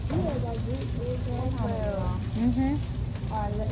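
Short-order griddle sizzling with food frying, a steady hiss under people's voices talking.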